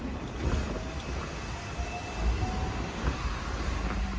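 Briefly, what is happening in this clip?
Hong Kong double-decker electric tram running on its street track.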